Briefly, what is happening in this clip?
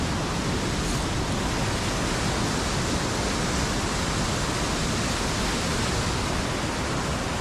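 Steady, loud rush of a mountain waterfall tumbling down a rocky gorge.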